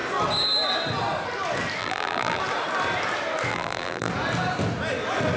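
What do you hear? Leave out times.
Echoing gym noise during a wrestling bout: repeated thuds of feet and bodies on the wrestling mat under indistinct shouting and chatter from coaches and spectators.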